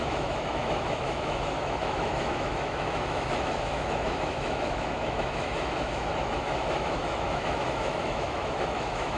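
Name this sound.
train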